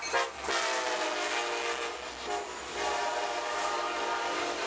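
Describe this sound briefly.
Freight train passing a grade crossing.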